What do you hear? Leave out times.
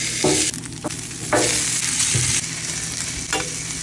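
Beef chorizo and eggs sizzling on a hot flat-top griddle.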